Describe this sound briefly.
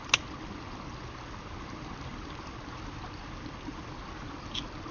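Steady rushing of a nearby creek.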